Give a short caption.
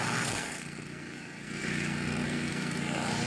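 Gas string trimmer engine running hard while cutting tall grass, its pitch wavering up and down as the line bites into the grass.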